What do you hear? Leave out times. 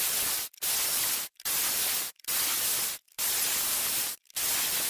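Angle grinder cutting into a spur gear, gashing its teeth to make a worm wheel, heard as a harsh, even hiss.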